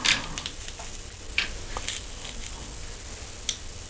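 Tarot cards being nudged and straightened by hand on a cloth-covered table: a few soft clicks and brushing sounds scattered through, with pauses between them.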